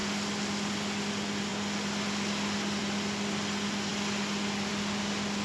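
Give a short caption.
Borewell drilling rig's engine running steadily with a strong low hum, over a continuous rush and splash of muddy water being blown up out of the borehole.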